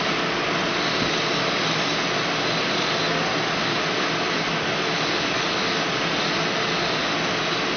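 Steady hum and hiss of a running machine, even and unchanging, with no knocks or rhythm.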